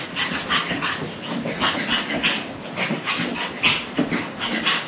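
A dog making short, breathy huffs in a quick, uneven run, about three a second.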